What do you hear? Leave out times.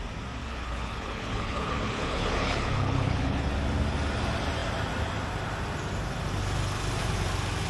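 Street traffic.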